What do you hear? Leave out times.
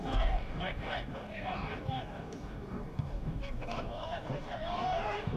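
Players and coaches shouting to each other across an open soccer pitch during play, in short, scattered calls.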